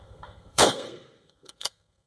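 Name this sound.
rifle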